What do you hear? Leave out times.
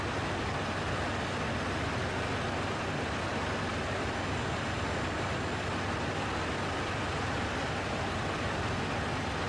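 Steady rushing airflow noise inside an airliner cockpit at cruise, with a faint steady low hum underneath.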